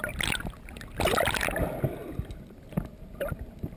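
Underwater water noise picked up by a freediver's camera moving through open water: a muffled wash with two louder rushes in the first two seconds and scattered clicks and knocks.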